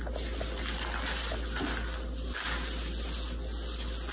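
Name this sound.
small motor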